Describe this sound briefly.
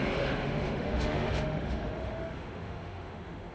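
Tram passing.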